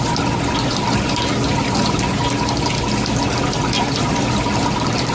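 Hot water running steadily from a faucet into a stainless steel prep sink, splashing onto a perforated basket insert. The tap is left running to check the temperature the water heater delivers.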